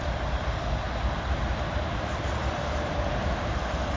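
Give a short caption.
Steady rain falling, with a low rumble of wind on the microphone.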